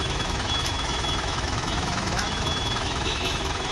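A vehicle engine running steadily at low speed amid street noise, with faint voices in the background.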